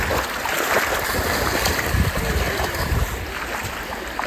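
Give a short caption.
Wind buffeting the microphone over shallow water splashing as two dogs, a golden retriever and a small white dog, wade and run through the shallows, with small waves lapping at the shore.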